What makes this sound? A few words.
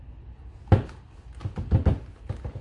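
document wallet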